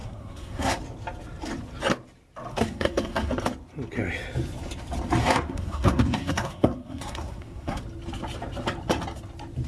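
Hands working an EVAP vent valve into its plastic mounting slot: irregular plastic clicks, scrapes and rubbing, with louder rustling handling bursts close to the microphone.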